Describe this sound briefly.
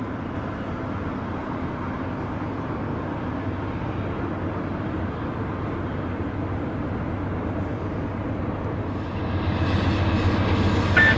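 Distant double-stack freight trains rumbling steadily across the canyon bridges.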